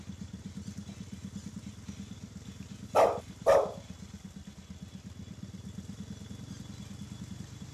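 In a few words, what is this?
motorcycle engine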